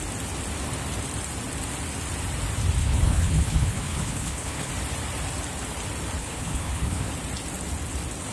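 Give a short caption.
Steady rain hissing down throughout.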